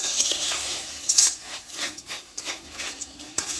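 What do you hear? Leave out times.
A metal spoon stirring and tossing a dry puffed-rice bhelpuri mix in a stainless steel bowl: the crisp ingredients rustle and the spoon scrapes and clinks against the bowl in repeated uneven strokes.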